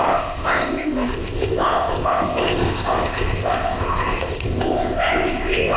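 A dog barking repeatedly, roughly once or twice a second, with people's voices mixed in.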